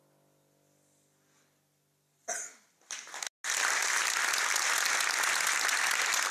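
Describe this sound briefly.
The final chord of a grand piano dies away. After a couple of short loud sounds.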